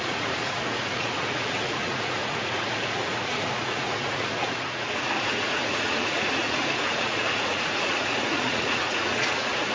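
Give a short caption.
Hot-spring water pouring from a bamboo spout into a stone outdoor bath: a steady splashing trickle.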